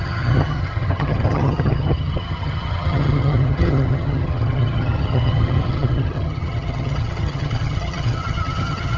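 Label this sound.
motorcycle engine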